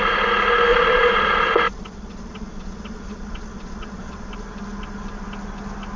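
Two-way radio hiss that cuts off with a click about one and a half seconds in. After it comes a quiet, even ticking about twice a second.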